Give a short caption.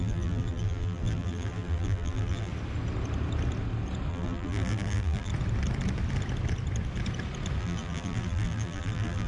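Steady engine drone of a moving motorbike with wind and road noise, amid surrounding city traffic.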